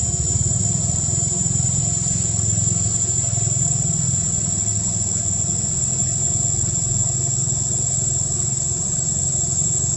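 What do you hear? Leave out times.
Steady high-pitched insect drone over a low rumble.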